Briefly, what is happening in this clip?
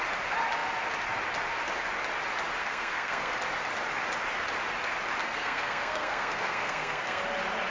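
Audience applauding steadily and without a break.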